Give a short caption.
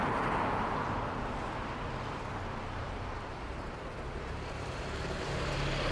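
Road traffic passing on a city street.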